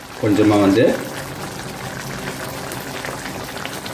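Thick mushroom masala gravy simmering in a pan, bubbling steadily and faintly. A brief word or voiced sound comes about half a second in.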